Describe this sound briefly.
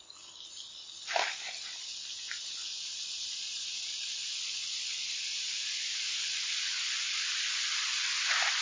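Bath bomb fizzing in a glass bowl of water.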